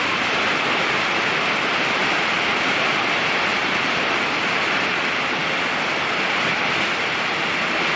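A large waterfall pouring down, heard from close beside the plunge: a steady, unbroken rush of falling water.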